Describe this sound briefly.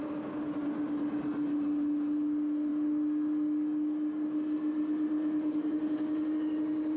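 Jet aircraft engine noise.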